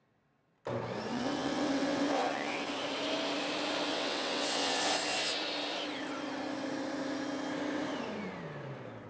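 DeWalt compound miter saw starting up about half a second in and running at a steady pitch while the blade cuts through a white oak deck beam, loudest in the middle of the cut. The motor winds down with a falling pitch near the end.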